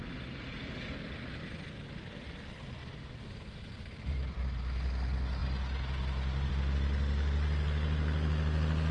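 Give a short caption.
Ursus 1201 tractor's six-cylinder diesel engine running with a steady low drone.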